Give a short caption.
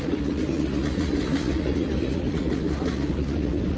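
Freight cars (tank cars and covered hoppers) rolling past close by: a steady rumble of steel wheels on the rails.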